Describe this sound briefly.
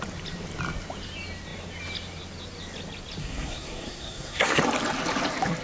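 Paddling a wooden canoe on a calm lake.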